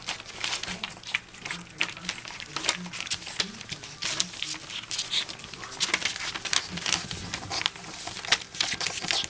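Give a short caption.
Australian Shepherd puppies lapping and smacking at a tray of soft puppy mush, their first mush, while the newspaper under them crinkles as they shove in and shuffle about. A dense, irregular run of wet clicks and rustles.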